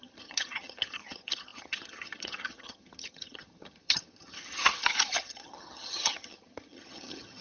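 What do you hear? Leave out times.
Bites into a crisp red apple, close to the microphone.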